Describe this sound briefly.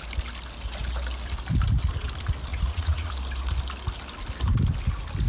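A steady trickle of running water, like a small garden water feature.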